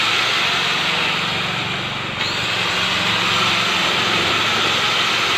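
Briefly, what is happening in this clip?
Handheld angle grinder running steadily as it cuts around the top of a blue 250-litre plastic barrel.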